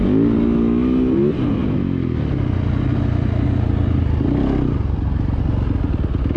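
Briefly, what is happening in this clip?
A 2020 Yamaha YZ450FX dirt bike's single-cylinder four-stroke engine being ridden on trail. Its pitch rises and falls as the throttle opens and closes.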